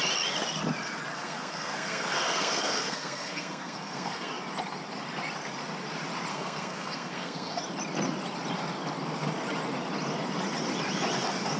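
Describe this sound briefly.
Electric 1/10-scale two-wheel-drive RC buggies racing on an artificial-turf track: a high motor whine that rises and falls as they accelerate, over tyre noise.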